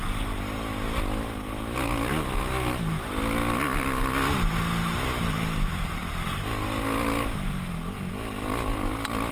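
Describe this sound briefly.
Yamaha YZ250F dirt bike's four-stroke single-cylinder engine revving hard and easing off again and again as it is ridden over a rough trail, heard from the rider's helmet camera.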